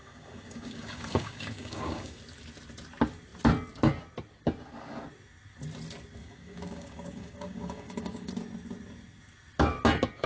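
Hot cooking water being poured off boiled potatoes from a pot held with its glass lid ajar, splashing into a stainless steel sink. A few sharp knocks come about 3.5 seconds in and again near the end.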